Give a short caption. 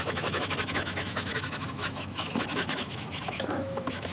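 Paintbrush scrubbing acrylic paint back and forth on a painting board.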